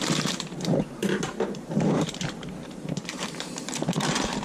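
A plastic bag crinkling and rustling while its contents are poured into a stainless steel bowl, with scattered small clicks and clatters.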